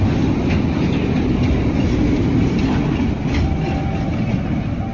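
Freight train of Pertamina fuel tank wagons rolling past close by: a loud, steady rumble of steel wheels on the rails, with wheels clacking over the rail joints about once a second.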